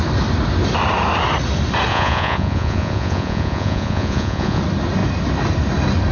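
Freight train of boxcars rolling past: a steady low rumble of steel wheels on rail, with two short bursts of higher scraping noise about one and two seconds in.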